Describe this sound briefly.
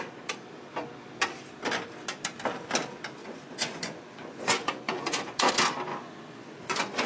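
Aluminum catalytic-converter shield plate being handled and fitted up against a pickup truck's underbody by hand: irregular metal clanks, knocks and scrapes.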